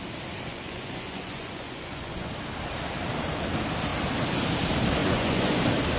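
Sea surf washing and breaking over rocks, a steady rush of noise that swells louder about halfway through.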